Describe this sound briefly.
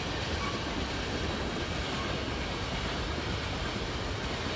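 Freight train cars rolling past, a steady rumble of wheels on rail.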